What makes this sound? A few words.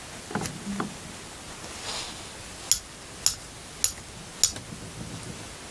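hammer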